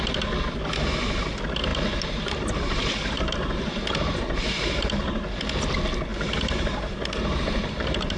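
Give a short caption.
A kayak afloat on calm sea: a steady wash of water and wind.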